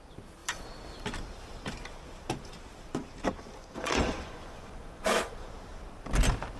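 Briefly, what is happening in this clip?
Scattered clicks and knocks of a truck camper's folding metal entry steps and rear door being handled: steps pulled down and climbed, door latch and lock worked.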